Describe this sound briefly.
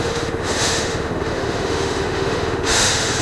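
KTM RC 390's single-cylinder engine running at a steady speed, with no revving up or down.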